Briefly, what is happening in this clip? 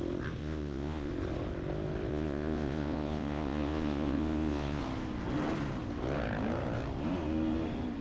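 Motocross bike engine ridden hard on a dirt track, its revs rising and falling again and again as it accelerates, shifts and backs off, over a steady rush of wind and rumble.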